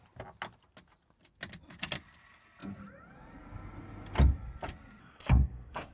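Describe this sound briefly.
Car keys jangling among scattered clicks and knocks of handling.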